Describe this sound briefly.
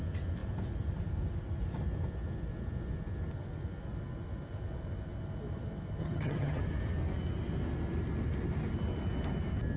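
Matangi electric commuter train running, heard from inside the car: a steady low rumble of wheels on rails.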